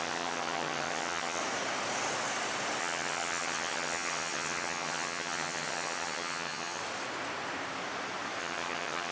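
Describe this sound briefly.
Model trains running on a large layout's tracks: a steady, continuous rumbling whir with no breaks.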